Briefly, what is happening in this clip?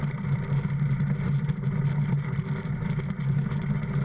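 DN iceboat running fast over the ice: a steady, loud roar of the runners on the ice mixed with rushing wind, picked up by a camera mounted on the hull.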